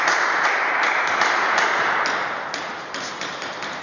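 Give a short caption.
Spectators applauding a won point in a table tennis match.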